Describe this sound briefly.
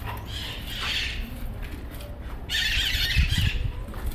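Dogs at play.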